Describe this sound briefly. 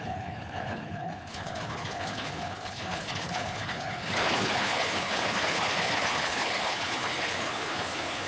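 Hopper cars of a ballast train rolling past with wheel clicks while a Japanese level-crossing bell rings steadily.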